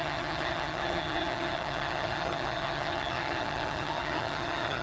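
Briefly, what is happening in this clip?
Ropa Tiger 4 sugar beet harvester running close by: a steady, dense mechanical din of its engine and machinery, with a few steady whining tones on top.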